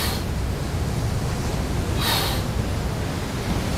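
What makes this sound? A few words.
breathing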